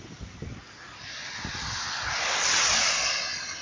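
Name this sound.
car traffic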